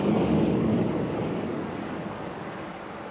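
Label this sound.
jet engine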